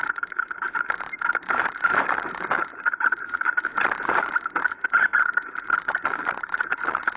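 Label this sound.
mountain bike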